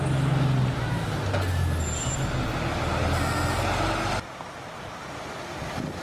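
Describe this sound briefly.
Diesel engine of a Hino Blue Ribbon city bus (KC-HU2MMCA) pulling away and turning, its note dropping in steps.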